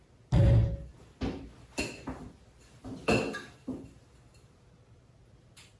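A series of about six knocks and clinks as a stainless steel cocktail shaker is handled and tipped on a bar. The first knock, about half a second in, is the loudest and has a heavy low thud; another loud one with a slight metallic ring comes about three seconds in.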